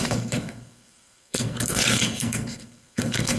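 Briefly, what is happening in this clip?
A wooden box lid and its hinge hardware being handled and test-fitted: small clicks, taps and rubbing of wood and metal in several short bursts.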